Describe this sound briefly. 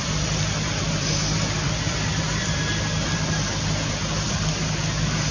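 A steady low mechanical hum under a constant hiss, unchanging throughout.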